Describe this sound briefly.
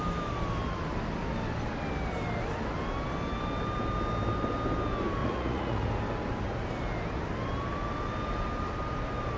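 Emergency vehicle siren wailing in slow cycles: it rises, holds.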